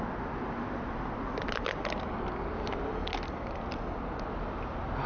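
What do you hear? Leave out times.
Steady city traffic noise.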